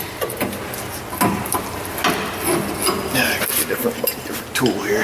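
Metal clinks, clicks and scraping of a hand tool working on a steel tie rod adjuster sleeve, irregular, with a few sharp clicks.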